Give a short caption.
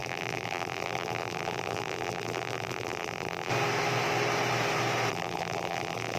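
Four-wheel-drive engine running at high, steady revs under load while pulling a stuck off-road vehicle out of mud on a line.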